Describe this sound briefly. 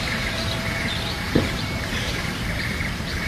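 Outdoor ambience with small birds chirping now and then over a steady, rapidly pulsing high tone.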